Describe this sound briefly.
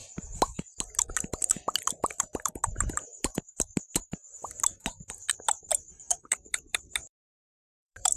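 Mouth sounds.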